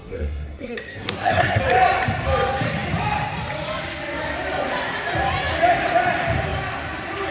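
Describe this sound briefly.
A basketball bouncing on a hardwood gym floor during a game, with the voices of players and spectators around it in the gym.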